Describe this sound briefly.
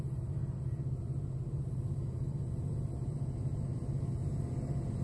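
Freight train diesel locomotives running, a low steady rumble that grows steadily louder as the train approaches.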